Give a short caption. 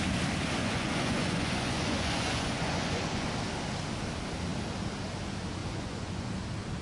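Heavy ocean surf breaking and rushing in a continuous roar, with wind buffeting the microphone.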